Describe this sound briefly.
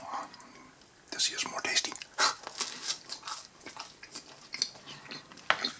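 Close-up chewing of crusty baguette bread dipped in meat salad.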